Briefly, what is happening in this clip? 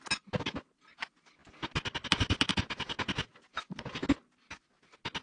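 Hand-tool work on a loader lift cylinder's seal nut.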